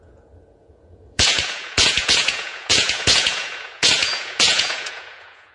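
Rossi RS22 semi-automatic .22 LR rifle firing about seven shots at an uneven pace, roughly one every half second to second, each with a short fading echo. The string stops short of the ten-round magazine: the rifle has failed to feed.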